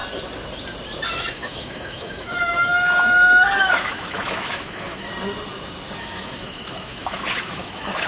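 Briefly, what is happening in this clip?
Riverside ambience: a steady high-pitched insect drone over running water.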